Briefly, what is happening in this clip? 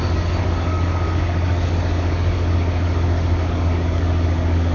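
Cummins diesel engine of a 1998 International 9400 truck heard from inside the cab, running at a steady speed on the road as a deep, even drone.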